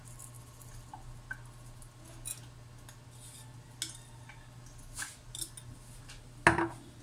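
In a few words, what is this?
kitchen sink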